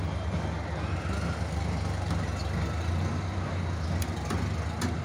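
A motor vehicle engine idling steadily with a low rumble, with a few sharp clicks about four to five seconds in.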